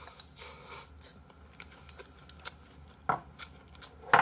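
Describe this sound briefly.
Chopsticks clicking against bowls and a serving tray.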